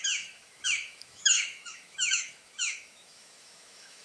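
Black woodpecker calling: a series of short, falling, ringing notes, about five of them a little over half a second apart, stopping about three seconds in.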